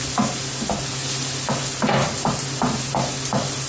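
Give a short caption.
Chopped onion and carrot sizzling in olive oil in a frying pan as they sauté towards caramelizing.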